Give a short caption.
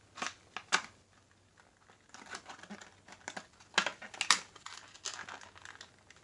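Clear plastic blister packaging crinkling, crackling and snapping in the hands as a 1:64 diecast car is worked free of it. A few sharp clicks come first.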